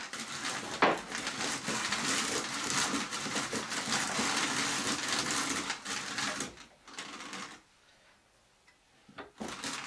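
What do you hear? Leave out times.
Hand-cranked drum carder turning, its pin-covered drums combing wool as it is fed in: a steady whirring rattle.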